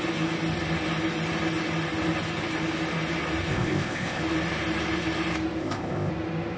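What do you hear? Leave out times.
Pulsed TIG welding arc hissing steadily.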